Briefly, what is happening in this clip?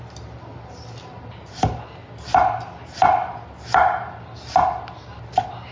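Kitchen knife chopping on an end-grain wooden cutting board.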